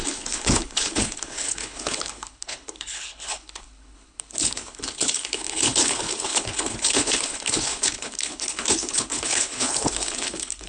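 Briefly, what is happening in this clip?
Plastic packing wrap being peeled and pulled off a package by hand: a long, irregular run of crinkling and crumpling.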